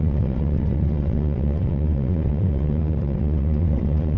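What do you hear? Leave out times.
Jet airliner engines at takeoff power heard from inside the cabin beside the wing: a loud, steady, deep rushing noise with a faint steady tone.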